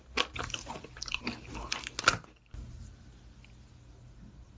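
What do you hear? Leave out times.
Close-miked biting and chewing of Magnum chocolate-coated ice cream bars.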